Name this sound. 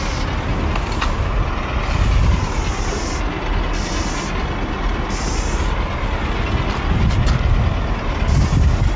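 spray paint can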